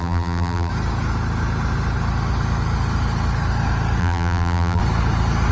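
Front-loader tractor engine running steadily. Near the end, a short high-pitched call rises, holds and drops away.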